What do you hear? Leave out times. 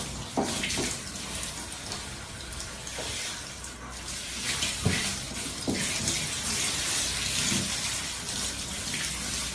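Handheld shower head spraying water onto a dog's coat in a shower stall, a steady hiss of running water.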